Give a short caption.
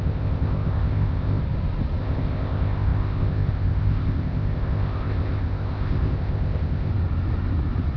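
Motor launch's engines running steadily at cruising speed: a loud, constant low drone, with a rushing noise of wind and water over it.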